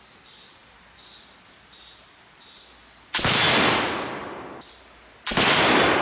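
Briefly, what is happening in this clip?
Two loud reports from a .45-calibre Pedersoli Charles Moore flintlock pistol.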